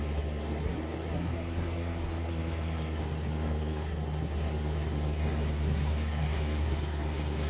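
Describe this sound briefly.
BMW E90 M3's S65 V8 idling through its Eisenmann axle-back exhaust as the car rolls slowly out, a steady low note that grows a little louder as it comes closer.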